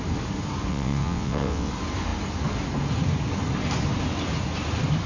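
Ghost train car rolling along its track in the dark: a steady low rumble with a few faint clicks.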